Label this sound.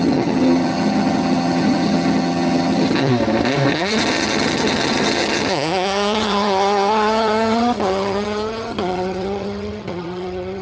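race car engine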